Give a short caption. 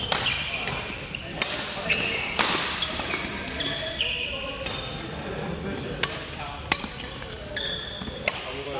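Badminton doubles rally: repeated sharp racket strikes on the shuttlecock, with short squeaks of shoes on the court floor between them.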